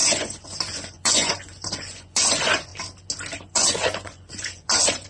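A metal spoon stirring boiled chicken feet in their sauce in a stainless steel bowl, tossing the dressing through them. Each stroke comes about once a second, starts sharply and fades.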